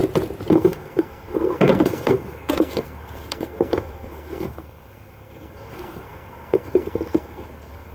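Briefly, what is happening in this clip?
Paint pots and brushes being handled on a table while another colour is picked out.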